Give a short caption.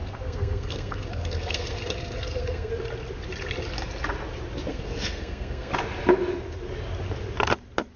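Water gurgling and splashing in a container, with scattered small clicks over a steady low hum.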